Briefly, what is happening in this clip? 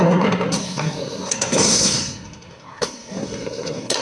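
Automatic wood copy lathe between cuts, unloading a finished chisel handle and clamping a new wood blank: a few loud hissing bursts and sharp clacks.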